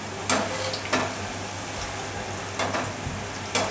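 Flour-coated okra pieces deep-frying in hot oil in a steel kadai, a faint steady sizzle, with four sharp clicks as a wire spider strainer knocks against the pan while turning them.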